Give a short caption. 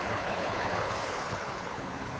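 Heavy lorry driving past.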